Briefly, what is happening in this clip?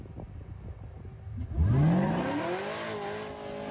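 Supercharged Chevy short-bed pickup making two hard launches with burnouts.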